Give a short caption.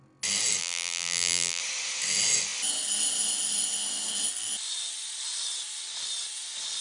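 Electric angle grinder with an abrasive sanding disc grinding and smoothing a steel hammer head, in a run of short clips with abrupt cuts; the motor's whine sits at a different pitch in each clip.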